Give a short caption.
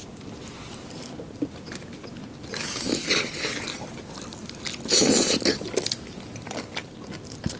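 Close-miked eating sounds: crispy fried chicken being bitten and chewed, with a few crunches and smacks louder than the rest.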